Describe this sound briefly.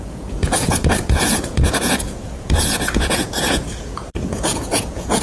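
Pencil scratching on sketchbook paper: runs of short shading and line strokes broken by brief pauses.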